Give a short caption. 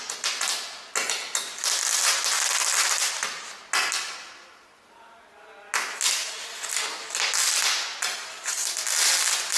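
MIG welding arc crackling as a single-pass butt weld is run on metal plates with a Kemppi MIG welder.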